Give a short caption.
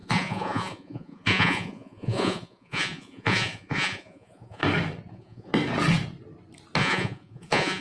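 Close-up eating of noodles.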